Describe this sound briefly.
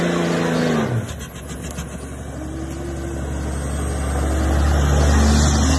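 Cummins turbo-diesel engine of a Ram pickup pulling under load while towing a camper.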